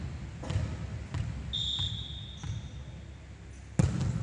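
A volleyball bounced three times on the hardwood court before a serve. A short, steady whistle blast comes about one and a half seconds in, then a loud smack of the serve striking the ball a little after three and a half seconds in.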